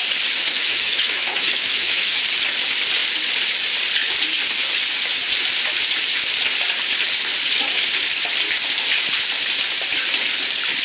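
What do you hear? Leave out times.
Heavy storm downpour of rain and hail, a steady, dense hiss.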